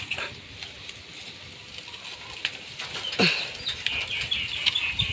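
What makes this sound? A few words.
dog eating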